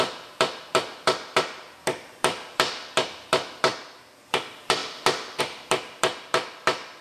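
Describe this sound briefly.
Hammer blows driving a new bearing into a Pöttinger Terra Disk disc harrow hub.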